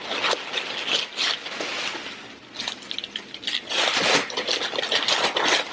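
White packing paper rustling and crinkling in irregular bursts as it is pulled out of a box and unfolded by hand, with a quieter lull partway through.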